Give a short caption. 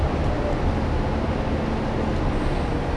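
Steady low rumble of the engine and cabin of a New Flyer Xcelsior XN60 articulated bus, heard from inside the bus as it draws up at a stop.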